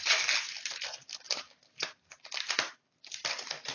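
A foil trading-card pack and cards crinkling and rustling as they are handled, in several short bursts with a few sharp clicks.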